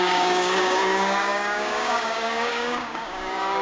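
1979 Renault RS10 Formula 1 car's 1.5-litre twin-turbo Gordini V6 accelerating hard as it pulls away, its note climbing steadily, with a brief dip about three seconds in.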